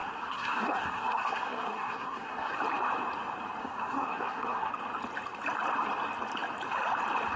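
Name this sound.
lake waves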